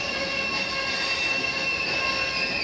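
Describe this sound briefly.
Freight hopper wagons' steel wheels squealing on curved track as the train rolls slowly past, several steady high-pitched tones drifting slightly in pitch over the rumble of the wagons.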